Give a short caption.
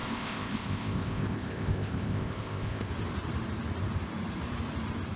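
Freight train of tank cars rolling past.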